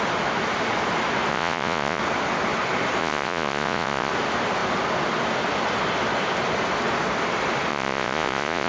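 Steady rumble and rushing of a Hokuriku Shinkansen train running at speed, heard from inside the passenger cabin.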